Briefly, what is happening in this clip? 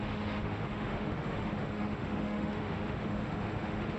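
Onboard sound of a HobbyZone Super Cub RC plane in flight: its electric motor and propeller hum steadily, with wind buffeting the on-board camera's microphone.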